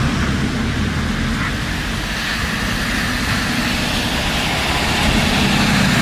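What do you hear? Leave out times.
City buses and cars driving past on a rain-wet road: tyres hissing on the wet asphalt over the rumble of bus engines.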